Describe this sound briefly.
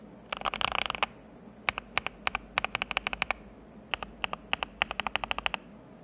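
Typing test on a mechanical keyboard with Akko CS Silver linear switches lubed with Krytox 205G, in a FEKER IK75 with a polycarbonate plate, tape mod and thick gaskets. Keys are typed in quick bursts with short pauses.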